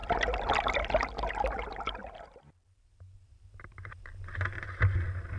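Water splashing and trickling close to the camera, fading away into a second of silence. Then the low rumble of wind on the microphone, with scattered rustling of dry grass and clothing.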